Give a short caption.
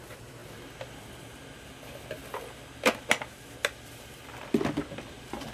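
Scattered light clicks and taps as a plastic tub is handled and wafer cubes are picked out and set down, in small clusters, over a steady low hum.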